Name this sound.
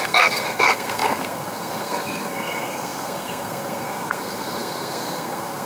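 dog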